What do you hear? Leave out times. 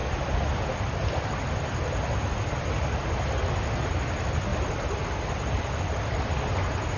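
Steady outdoor ambience: an even rush of background noise with a constant high-pitched insect drone.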